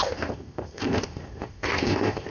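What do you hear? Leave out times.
Chips being crunched and chewed close to the microphone.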